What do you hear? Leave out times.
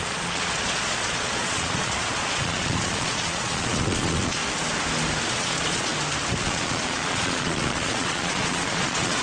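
Torrential thunderstorm rain pouring onto paved ground and parked cars, a steady hiss of water.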